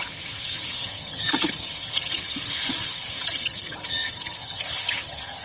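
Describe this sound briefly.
Hands groping and sloshing through shallow muddy rice-paddy water to catch fish, with a couple of sharper splashes.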